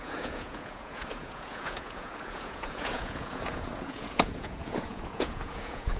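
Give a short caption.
Footsteps on grass and leaf litter in woodland: soft, uneven steps with a few sharper snaps, over a faint steady rush of a small stream.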